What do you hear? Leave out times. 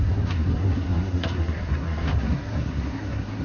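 Safari game-drive vehicle's engine running with a steady low hum, with a few faint clicks or rattles over it.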